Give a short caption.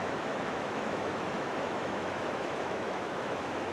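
A Fiat 500 car drives past close by.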